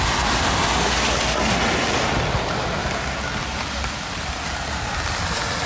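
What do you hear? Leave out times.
Street traffic in the rain.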